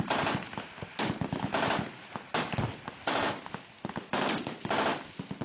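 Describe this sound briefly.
Automatic gunfire from several guns on a firing line.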